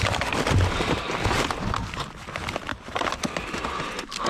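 Fruit, vegetables and their plastic packaging being rummaged through and moved around in a dumpster: crackling, rustling and knocking, with a heavier thump under a second in.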